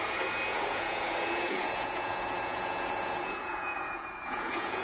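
1/10 scale RC wrecker truck's electric motor and geared drivetrain whirring steadily, with one sharp click a little under two seconds in.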